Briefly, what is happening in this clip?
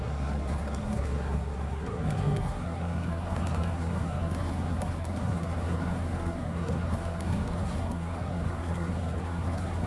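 Scania N94UB Omnidekka double-decker bus under way, heard from inside the upper deck: a steady engine drone over road and tyre noise.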